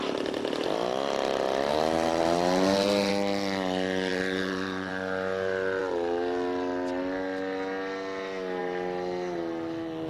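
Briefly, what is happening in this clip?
Desert Aircraft DA-70 twin-cylinder gas engine of a giant-scale RC aerobatic plane.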